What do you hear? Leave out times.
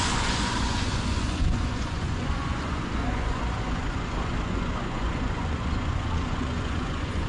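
Street traffic.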